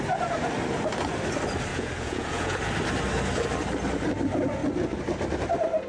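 Jeep Wrangler Rubicon's 4.0-litre straight-six running under load as the Jeep climbs a sandstone ledge, with a quick run of sharp knocks near the end.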